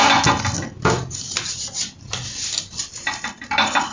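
Sheets of paper rustling and sliding as they are handled on a glass table top: one loud rustle in the first half second, then short, fainter rustles and scrapes.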